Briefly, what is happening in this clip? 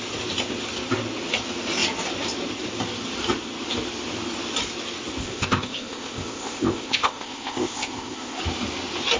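Pan concrete mixer (600 kg batch) running, its arms churning wet concrete.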